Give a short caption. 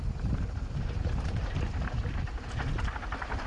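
Wind buffeting the microphone of a mountain bike descending a dirt trail at speed, with the tyres rolling over loose dirt and the bike rattling over bumps.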